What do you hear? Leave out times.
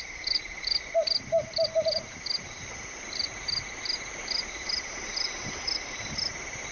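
Owl hooting.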